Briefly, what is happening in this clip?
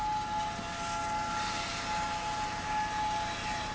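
Outdoor warning siren sounding one steady tone that swells and fades a little in loudness, over a constant low rumbling noise.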